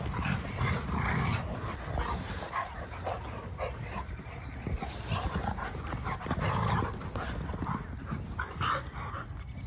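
Dogs playing rough together: irregular bursts of dog vocal noises and panting, loudest about six and a half seconds in.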